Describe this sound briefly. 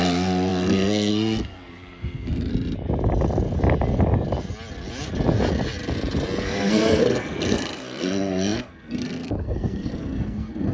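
Dirt bike engine revving in repeated surges.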